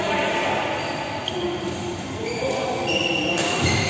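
Reverberant noise of a busy indoor badminton hall: distant players' voices mixed with short, high squeaks from the court floor, and a dull thud near the end.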